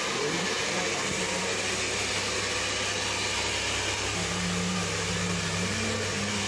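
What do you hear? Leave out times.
Hair dryer blowing steadily, an even rushing noise over a low hum.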